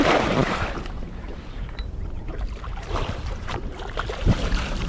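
A large barramundi thrashing and splashing at the surface beside the boat as it is brought to the landing net. The loudest splash comes in the first second, with smaller splashes about three and four and a half seconds in.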